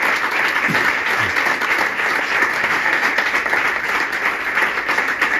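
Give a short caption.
Audience applause.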